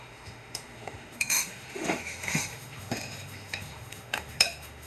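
Metal spoon clinking and scraping against a glass bowl while pieces of fish fillet are stirred in wet flour batter: irregular strokes, with sharper clinks about one and a half seconds in and near the end.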